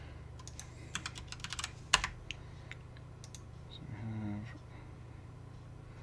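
Computer keyboard and mouse clicks: a scatter of light clicks over a couple of seconds with one sharper click in the middle.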